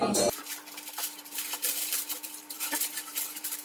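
Aluminium foil crinkling and rustling in quick small crackles as it is folded over and pressed down by hand.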